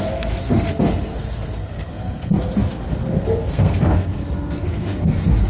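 Inside a JR West 225 series electric train moving off and gathering way: a steady low running rumble with irregular knocks as the wheels cross rail joints and points, and a faint steady whine that falls slightly in pitch.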